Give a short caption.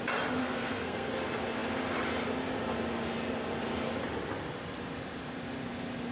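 Volvo tracked excavator's diesel engine running steadily under working load, while its attachment scrapes and crunches through demolition rubble, with a few sharp knocks of concrete and metal.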